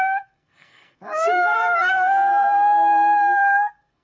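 A Chihuahua howling: a long, steady howl ends about half a second in, and after a short pause a second howl rises in and is held for over two seconds before stopping just before the end.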